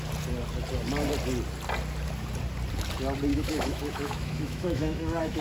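Indistinct voices, heard in short snatches over a steady low rush of river water.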